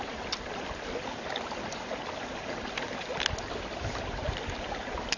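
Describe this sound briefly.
Steady outdoor rushing background noise, with a few faint sharp clicks scattered through it.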